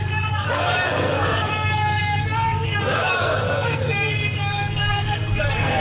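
A man weeping into a microphone: high-pitched, drawn-out sobbing wails, one starting about half a second in and another about two and a half seconds in, each held for about two seconds. A steady low hum runs underneath.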